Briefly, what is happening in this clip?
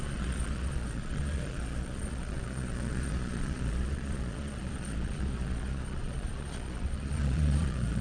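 Steady road traffic passing close by: cars, vans and buses running past.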